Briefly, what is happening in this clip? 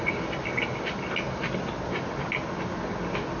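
Close-up chewing of a mouthful of food: soft, irregular mouth clicks and smacks over a faint steady hiss.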